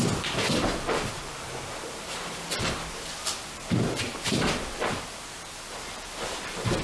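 A string of dull thuds from bare feet landing on a mat floor and a body dropping back down onto it, as a person jumps up from a sit-up and lies down again. The loudest thuds come about four to five seconds in.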